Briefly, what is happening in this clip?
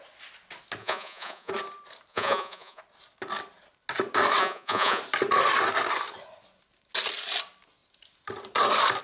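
Stainless-steel putty knife and wide smoothing blade scraping wet gypsum plaster across a wall in several long strokes, with short metallic clinks and taps between the strokes as plaster is loaded and the blades touch.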